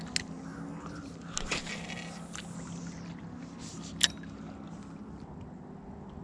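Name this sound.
fishing reel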